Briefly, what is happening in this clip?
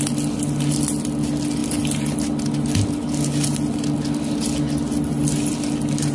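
Crispy fried-chicken crust crackling and tearing faintly as hands pull the pieces apart, over a steady low hum.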